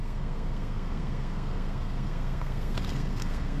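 A motor vehicle engine idling with a steady low rumble, and a few light clicks about three seconds in.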